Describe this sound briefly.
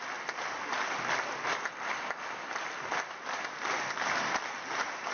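Large theatre audience applauding: dense, steady clapping without a break.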